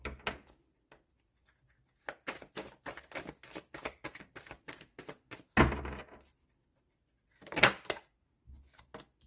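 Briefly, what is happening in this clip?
A deck of oracle cards being hand-shuffled: rapid runs of cards flicking against each other in several bursts with short pauses between.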